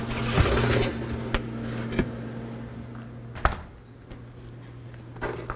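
Handling at an open stainless steel refrigerator: a rustling rush for about the first second, then a few light clicks and one sharper knock about four seconds in, as set dishes are taken out. A low steady hum runs underneath.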